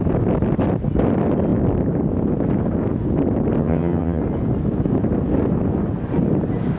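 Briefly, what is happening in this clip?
A marching band and its front-ensemble percussion playing on the field, largely covered by wind buffeting the microphone.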